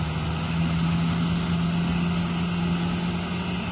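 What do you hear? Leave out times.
Kubota tractor's diesel engine running steadily under load as it pulls a rotary tiller through flooded mud. Its pitch wavers a little, and the sound grows gradually fainter as the tractor moves away.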